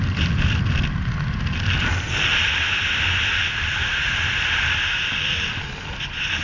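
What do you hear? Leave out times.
Heavy wind buffeting the camera's microphone during a skydive.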